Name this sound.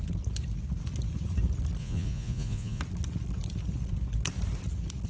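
wood fire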